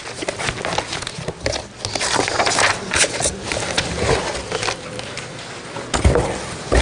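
Handling noise from a stack of paper notes: rustling and shuffling with scattered small clicks, and a few low thumps near the end.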